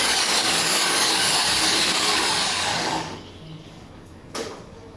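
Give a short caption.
Electric diamond core drill on a wall-mounted rig, running steadily as it bores into reinforced concrete.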